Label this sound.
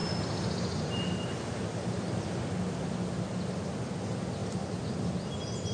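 wind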